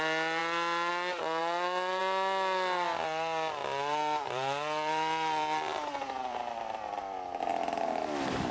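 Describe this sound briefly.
Two-stroke chainsaw running at high revs as it cuts into a tree log; the engine note dips several times as the chain bites into the wood under load.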